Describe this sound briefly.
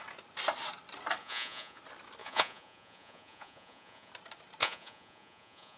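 Scissors snipping through a strip of printer paper.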